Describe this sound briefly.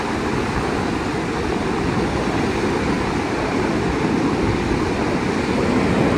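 Small sea waves washing up onto a sandy beach, a steady surf hiss, with wind buffeting the microphone.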